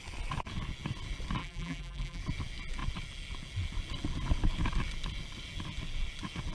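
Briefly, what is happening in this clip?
Mountain bike riding fast down a dirt trail: tyres crunching on gravel and the bike rattling over bumps.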